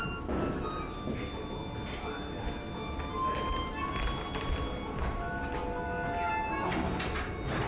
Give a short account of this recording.
almost empty bar, bar woman busy with chairs and tables, the city, the country & me: april 18, 2011